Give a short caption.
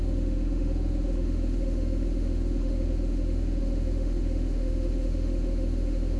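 A 1990 Acura Integra DA9's 1.8-litre B18A1 four-cylinder idles cold through a GReddy SP2 exhaust, with a steady, quiet note.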